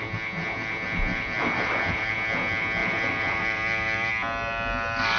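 Cordless electric hair clipper running with a steady buzz while it cuts a fade into the side of the head. Its tone shifts about four seconds in, and there is a brief hiss near the end.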